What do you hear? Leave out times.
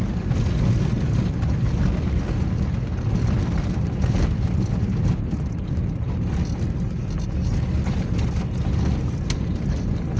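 Vehicle driving on an unpaved dirt road, heard from inside the cabin: a steady low rumble of engine and tyres on the rough surface, with a few sharp clicks or knocks from bumps.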